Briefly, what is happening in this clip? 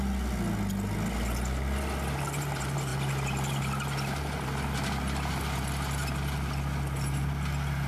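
Heavy diesel engine of earthmoving machinery running steadily.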